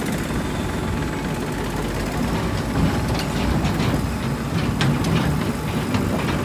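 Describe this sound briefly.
JCB backhoe loader's diesel engine running steadily under load while the backhoe arm digs, with a few sharp clanks from the arm and bucket.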